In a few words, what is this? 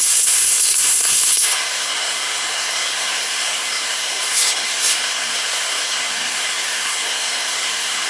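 welding arc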